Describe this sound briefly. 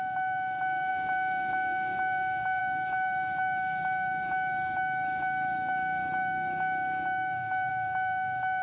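Railway level-crossing warning bell ringing in a steady, even repeating rhythm on one high tone while the barrier is down, signalling that a train is approaching. Waiting motorcycles idle in a low rumble underneath.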